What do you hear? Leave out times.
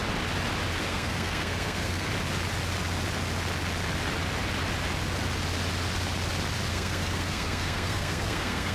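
Robinson R22 helicopter in flight, heard from the cabin: a steady, loud rushing noise over a constant low drone.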